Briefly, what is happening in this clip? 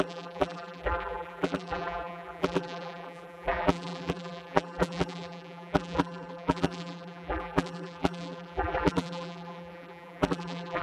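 Starmine fireworks barrage.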